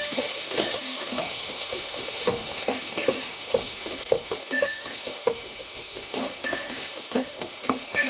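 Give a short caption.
Onions sizzling as they fry in hot oil in a metal pot.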